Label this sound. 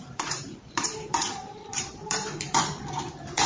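cutlery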